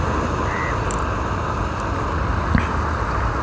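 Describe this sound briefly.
Steady outdoor rushing noise, with a few brief faint bird chirps and a couple of light clicks.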